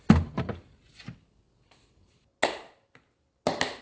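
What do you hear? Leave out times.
Hard plastic knocking and clicking as a Greek-yogurt strainer's bowl and lid are handled.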